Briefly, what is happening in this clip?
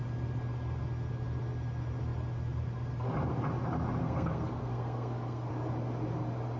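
Steady low mechanical hum of machinery in a shop.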